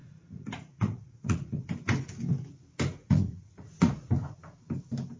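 Metal door hinge of an LG front-loading washing machine knocking and clicking against the front panel as it is hooked back into its slots: a string of irregular sharp knocks and clicks.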